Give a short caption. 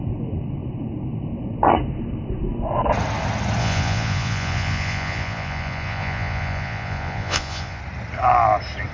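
Golf club striking a ball off the tee.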